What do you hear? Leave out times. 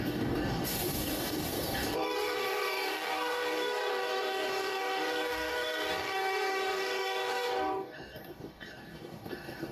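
Norfolk Southern freight train's diesel locomotives passing close by.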